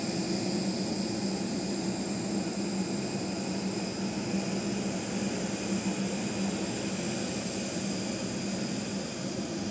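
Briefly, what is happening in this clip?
Jet airliner turbines running steadily: a constant hum with several high-pitched whining tones above it, unchanging throughout.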